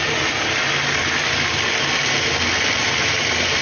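A steady low mechanical hum with a faint hiss over it, even throughout.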